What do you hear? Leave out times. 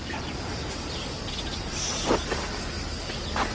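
Outdoor ambience: scattered short chirps and clicks over a steady hiss.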